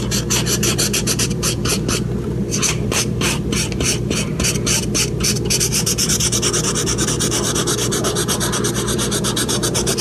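Invisible-ink felt-tip marker scribbling on a sheet of paper, its tip rubbing across the paper in quick repeated strokes, several a second.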